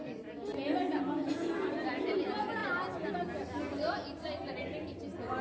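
Several people talking at once: overlapping chatter of women's and other voices.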